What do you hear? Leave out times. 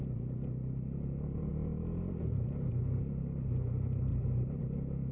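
Bajaj Dominar 250's single-cylinder engine running at low road speed on a rough gravel track, its pitch rising and falling a little with the throttle. Scattered clicks and rattles come through as the bike rides over the stones.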